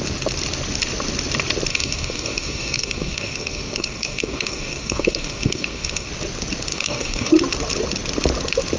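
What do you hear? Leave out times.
Underwater coral reef soundscape picked up through a GoPro's waterproof housing: a steady hiss with irregular sharp clicks and crackles of snapping shrimp, plus a few brief low sounds.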